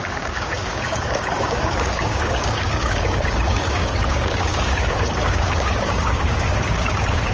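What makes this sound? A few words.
stream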